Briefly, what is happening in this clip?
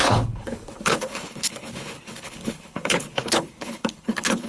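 Tool work.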